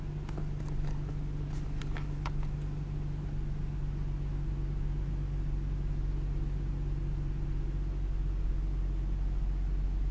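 Toyota Soarer's 1JZ-GTE 2.5-litre twin-turbo straight-six idling steadily, heard from inside the cabin. A few light clicks come between about a half and two and a half seconds in.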